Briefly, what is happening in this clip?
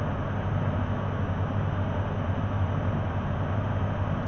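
Beko front-loading washing machine running with its drum turning.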